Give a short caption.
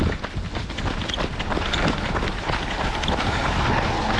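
Wind buffeting the microphone of a runner's body-worn action camera during a race, over the steady irregular thuds of footfalls on wet asphalt.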